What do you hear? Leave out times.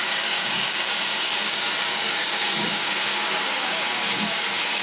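Saddle-tank steam locomotive pulling slowly away: a steady loud hiss of escaping steam.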